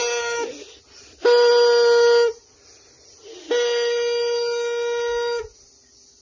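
A horn sounded in three blasts on one steady pitch: a short toot, then a blast of about a second, then a longer one of about two seconds, each sagging slightly in pitch as it stops.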